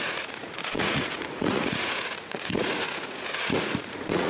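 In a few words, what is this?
fireworks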